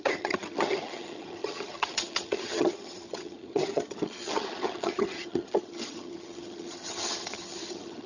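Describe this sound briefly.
Hands rummaging in a cardboard box and handling stiff plastic packaging.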